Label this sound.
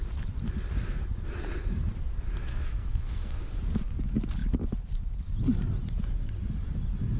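footsteps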